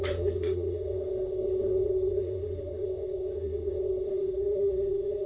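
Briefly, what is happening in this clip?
Burmese triangular whirling gong (kyeezee) ringing on with one sustained pitch after being struck, its level slowly swelling and fading as the gong turns.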